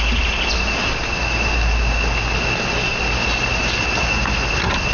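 Insects buzzing loudly and steadily on one high, even tone, over a low rumble on the microphone. A few sharp clicks near the end.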